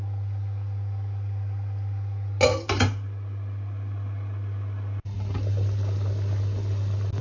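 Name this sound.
pot lid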